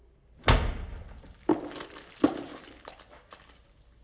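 A plastic two-litre soda bottle burst with one sharp, loud bang that fades over about a second. It is followed by two more sharp knocks about a second apart and a few lighter clicks.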